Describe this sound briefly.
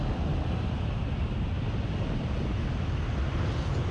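Motorcycle riding along a road: wind rushing over the camera's microphone with the engine running underneath.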